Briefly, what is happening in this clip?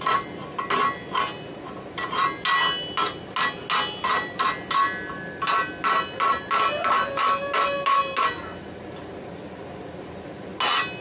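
Hand file stroking across a forged mild-steel frying-pan handle to smooth rough spots and burrs.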